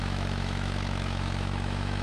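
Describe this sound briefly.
Farmtrac tractor's diesel engine running steadily and loudly while dragging a two-row disc harrow in a pulling competition.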